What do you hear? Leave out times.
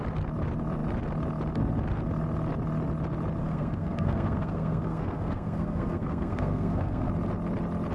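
Honda CB190R's single-cylinder engine running while riding, its note shifting a few times, with wind rushing over the camera microphone.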